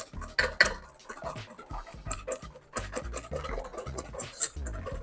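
Wire whisk beating eggs and sugar by hand in a stainless steel bowl: rapid, rhythmic scraping and clicking of the wires against the metal bowl, several strokes a second.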